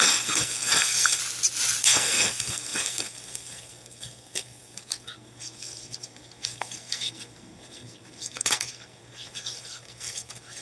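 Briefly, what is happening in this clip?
Packaging being opened and pulled off: cardboard box flaps and a plastic wrap bag crinkling and tearing.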